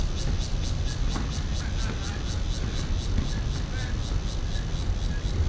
元生公園, Zhongli Dist., Taoyuan City - in the Park
in the Park, Cicada cry, traffic sound
Taoyuan City, Taiwan, 18 August 2017, ~18:00